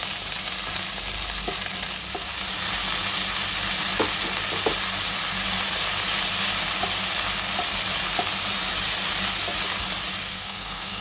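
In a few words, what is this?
frying food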